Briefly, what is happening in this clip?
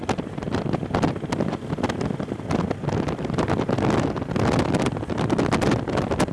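Wind buffeting the microphone on a moving touring motorcycle, over the engine's steady drone.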